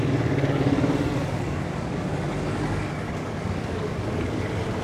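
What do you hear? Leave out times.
Outdoor ambience.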